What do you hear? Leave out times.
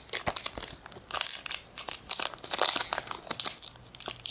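Foil wrapper of a Pokémon Fossil booster pack crinkling and tearing as it is opened by hand.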